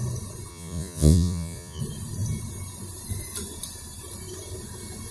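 Small electric motor of a metal construction-kit model vehicle running at low speed, a faint steady whir with a few light knocks.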